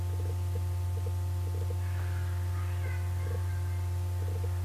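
Steady low electrical hum, even in level, with fainter steady overtones above it.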